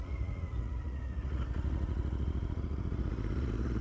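Royal Enfield Interceptor 650's parallel-twin engine running through short slip-on exhausts as the bike is ridden along at road speed. The engine note rises a little near the end.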